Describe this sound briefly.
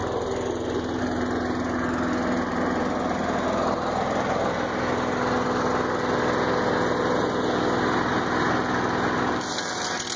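Troy-Bilt CSV 060 chipper shredder vacuum's small single-cylinder engine running steadily after being started.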